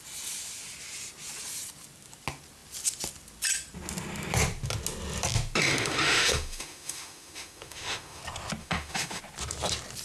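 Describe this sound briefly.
Cardboard and paper packaging of a smartphone box being handled: lid and inner tray lifted out and set down, paper sleeves slid and torn. The taps, clicks and rustling come in several bursts, with quiet between them.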